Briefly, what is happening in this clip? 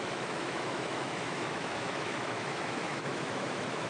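Tall waterfall falling down a rock face, a steady, unbroken rush of water.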